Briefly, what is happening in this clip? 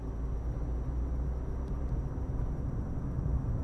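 Road and engine noise inside a moving car, picked up by a dashcam: a steady low rumble of tyres and engine that grows gradually louder as the car speeds up onto the motorway.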